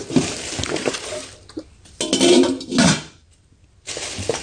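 Oneida stainless steel pots and pans knocking and clinking as they are set down and a tempered glass lid is put on the stockpot, with the sharpest knock about three seconds in.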